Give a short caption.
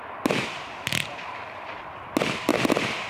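Sovereign Fireworks 'Silvery Rain' 25-shot barrage firing, with sharp bangs from its shots over a steady hiss.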